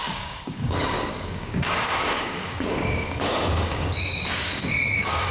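Badminton rally: rackets hitting the shuttlecock as sharp smacks a second or more apart, echoing in a large hall, with footsteps thudding and shoes squeaking on the wooden court floor.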